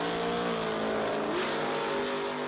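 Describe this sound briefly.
Drag-racing cars launching off the line at full throttle.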